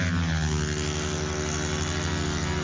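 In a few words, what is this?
scooter engine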